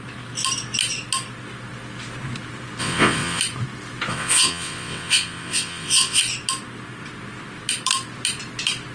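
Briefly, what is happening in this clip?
Relays in a Teplocom ST-400 voltage stabilizer clicking irregularly, sometimes several in quick succession, as the unit switches its transformer taps.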